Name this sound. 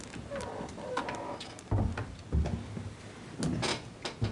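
paper rustling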